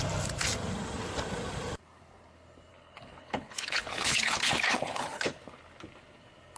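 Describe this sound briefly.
A car tyre rolling over a squashed tomato on asphalt, with dense tyre and road noise. After a sudden cut, a car tyre rolls onto squishy toys filled with water-gel beads and crushes them.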